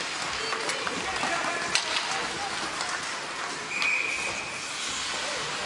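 Youth ice hockey play in a rink: sharp clacks of sticks and puck and the scrape of skates over indistinct spectator voices. A short, steady high whistle sounds about three and a half seconds in, the referee stopping play.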